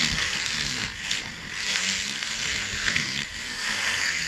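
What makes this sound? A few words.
grass trimmer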